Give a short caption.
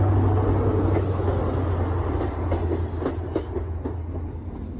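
Class 43 HST diesel power car of a Network Rail New Measurement Train running through, a steady low diesel drone that swells as it comes past.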